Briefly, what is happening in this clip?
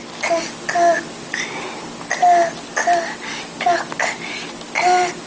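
A toddler naming pictures one short word at a time, "car" over and over in a high child's voice, about a dozen times.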